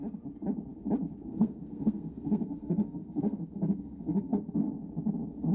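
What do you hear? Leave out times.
Fetal heartbeat picked up by a fetal monitor's Doppler ultrasound transducer and played through its speaker.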